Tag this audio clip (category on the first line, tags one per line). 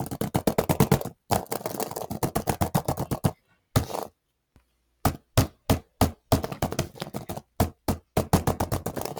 Sound effects > Objects / House appliances
keyboard
keyboard-smash
keyboardsmash
smash